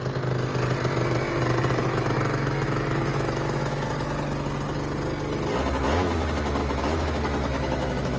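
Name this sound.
scooter engine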